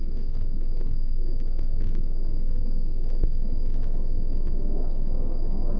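Loud, steady low rumbling drone with a thin high tone held above it: a horror-film sound-design bed.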